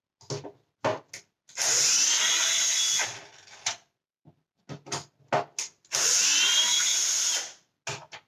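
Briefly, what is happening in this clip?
Cordless drill-driver backing long Torx screws out of a Dyson vacuum's plastic cyclone assembly.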